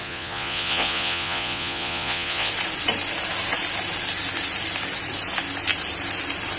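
Egg-coated mutton shami kababs shallow-frying in a pan of oil, a steady sizzle, with a few light clicks of a metal spatula against the pan as they are turned.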